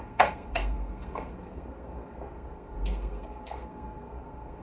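A metal fork clicking and scraping against a plate while cutting off a bite of omelet: several light clicks in the first second and a couple more about three seconds in.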